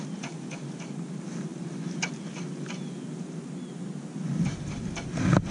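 Penn Conflict II spinning reel being cranked steadily to retrieve a lure, with faint irregular ticks. From about four and a half seconds in, louder rumbling handling noise builds, with sharp knocks near the end.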